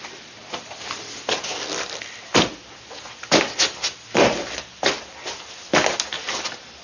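Sneaker-clad feet stomping and treading on a pile of sneakers on carpet: a string of irregular soft thuds with shuffling and rubbing in between, the loudest thud a little past halfway.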